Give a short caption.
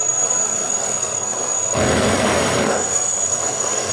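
Homemade propane-fuelled jet engine built from a turbocharger, running loud and steady with a jet rush and a high turbine whine.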